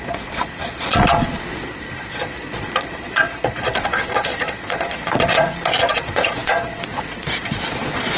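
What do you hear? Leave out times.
Irregular plastic clicks, snaps and rattles as wiring-harness connectors are unplugged from the back of a car radio head unit, with handling knocks from the unit itself.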